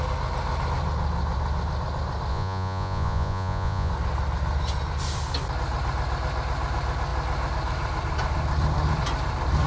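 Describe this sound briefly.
A KrAZ six-wheel-drive army truck's V8 diesel running steadily under load while it tows a crawler tractor.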